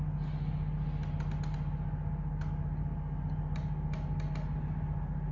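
Dell P2419H monitor's bezel buttons clicking as they are pressed again and again to step the brightness setting in the on-screen menu, about a dozen irregular clicks. A steady low hum runs underneath.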